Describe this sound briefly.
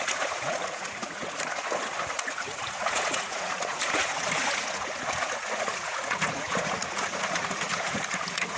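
Pond water splashing and trickling as a net packed with live fish is drawn in, the fish thrashing at the surface, with louder splashes every now and then.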